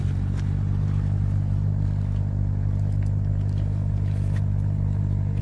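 A steady low hum, like a distant engine running, with a few faint rustles and clicks of hands working through wet grass.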